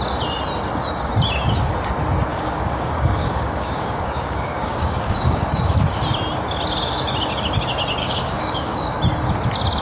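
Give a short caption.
Outdoor ambience: small songbirds chirping and singing in short phrases over a low, gusty rumble.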